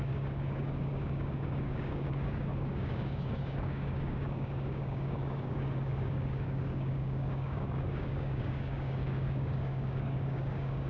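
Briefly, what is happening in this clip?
Motorcycle engine running at a steady cruising speed, a constant low drone that holds one pitch, under a rush of wind and road noise.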